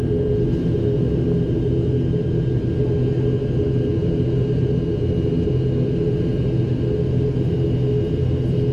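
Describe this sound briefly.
An ATR 72-500's Pratt & Whitney PW127 turboprop engines and propellers running on the ground, a steady low drone with a faint even whine above it, heard from inside the cabin.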